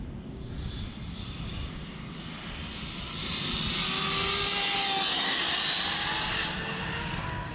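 Arrma Mojave RC truck's sensored brushless motor and drivetrain whining at high speed, growing louder to a peak about four and a half seconds in and then falling in pitch as it fades. A steady low rumble of wind runs underneath.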